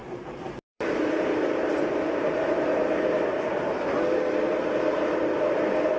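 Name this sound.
steam whistle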